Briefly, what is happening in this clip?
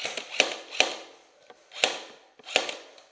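Airsoft gunfire.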